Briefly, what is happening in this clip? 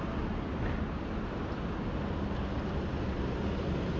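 Road traffic passing close by: a steady rumble of engines and tyres from cars and trucks, including a dump truck and a box truck driving past.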